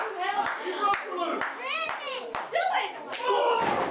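Spectators shouting and calling out, with sharp hand claps about twice a second through the first couple of seconds and a few more later.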